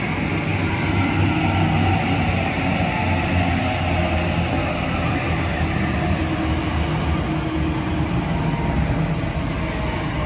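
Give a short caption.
Sydney Trains electric passenger train running through the station.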